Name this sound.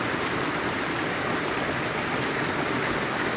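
stream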